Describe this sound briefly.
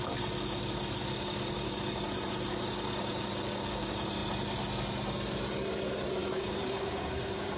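Steady hum of an interlocking block press's motor-driven hydraulic power unit running at a constant pitch.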